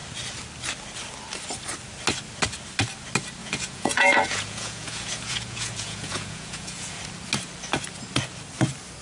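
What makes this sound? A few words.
wooden pole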